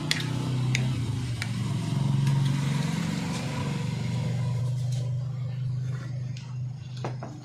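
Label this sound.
engine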